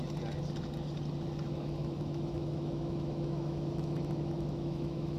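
Steady cabin hum of a jet airliner on the ground before takeoff, engines idling, with two constant low tones over an even rush of noise.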